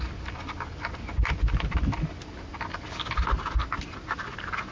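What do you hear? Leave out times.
Light clicks and taps of small plastic and metal parts being handled while a plastic RC crawler transmission case is put together.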